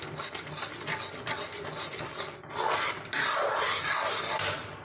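Metal spoon stirring and scraping roasted wheat flour into hot jaggery-sugar water in a metal kadhai, a continuous rasping scrape. It grows louder about three seconds in, with two sharp knocks in the second half.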